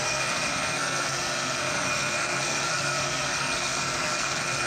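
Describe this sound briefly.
Avid CNC router's spindle running with a steady high whine while its V-bit cuts pockets into a wooden block, a constant hiss of cutting under the tone.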